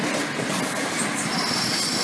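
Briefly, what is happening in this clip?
Endeavour diesel railcar set pulling away and rolling past, engine and wheels on the rails running steadily.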